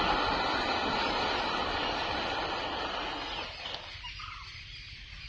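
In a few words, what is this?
burning matches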